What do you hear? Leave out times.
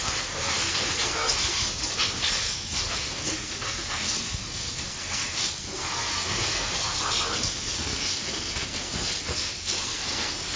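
Compressed-air blow gun hissing steadily as it blows dirt out of a plastic air filter housing.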